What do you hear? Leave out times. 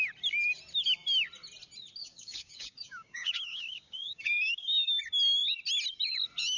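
Oriental magpie-robin singing: quick, varied whistled phrases that rise and fall in pitch, in bursts with short pauses, mixed with sharp clicking notes.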